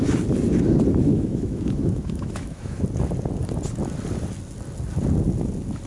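Wind buffeting the microphone as a low, uneven rumble. It is strongest in the first second and a half, then eases and comes and goes.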